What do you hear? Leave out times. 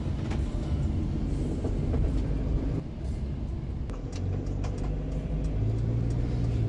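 Inside a moving vehicle in the rain: steady engine and tyre noise with a low hum, and light scattered ticks of rain on the glass.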